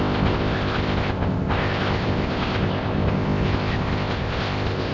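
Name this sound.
wind noise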